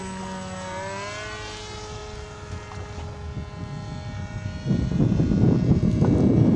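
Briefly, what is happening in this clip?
Radio-controlled model plane's motor and propeller whining overhead.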